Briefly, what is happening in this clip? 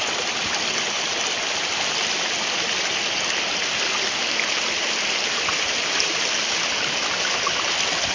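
Shallow mountain stream running over rocks, a steady rush of water spilling between stones.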